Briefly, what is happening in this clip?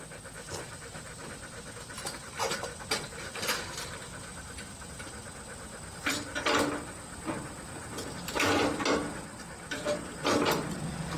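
Scattered metal clanks, knocks and rattles as the steel quick-release bracket of a lawn-striping kit is handled and fitted into its mount on a zero-turn mower. The knocks come in several short clusters.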